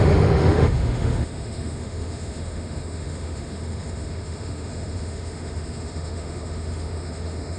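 Wind rumbling on the microphone, cutting out about a second in and leaving a steady faint hiss of background noise.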